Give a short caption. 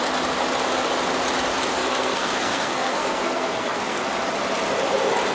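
Model trains running on the layout: a steady rolling rattle of wheels on the track, with a faint steady hum underneath.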